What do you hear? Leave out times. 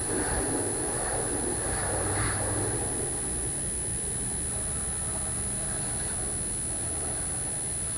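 Garden hose spray rinsing soap off a car body: a steady rushing hiss of water, with a steady high-pitched whine over it.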